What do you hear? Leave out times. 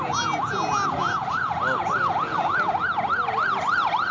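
Emergency vehicle siren on a fast yelp.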